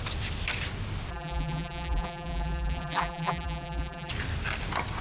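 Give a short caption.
Hands handling a CD booklet and its plastic jewel case: scattered soft clicks and paper rustles as the booklet is lifted out and its pages are turned.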